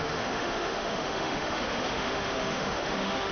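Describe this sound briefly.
Steady rush of river water flowing over a concrete step, with faint held tones coming and going over it.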